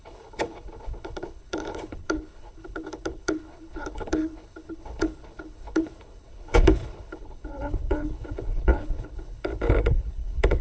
Saving boat on ice, contact mics
Laak, The Netherlands, 6 February 2012